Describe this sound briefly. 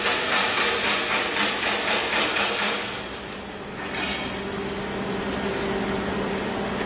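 Steady hum of a tyre debeader's motor running.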